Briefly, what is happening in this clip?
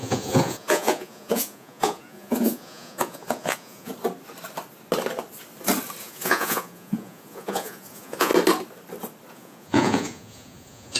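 Plastic food containers and jars knocking and clattering as they are lifted off refrigerator shelves one after another: a string of irregular knocks and clunks.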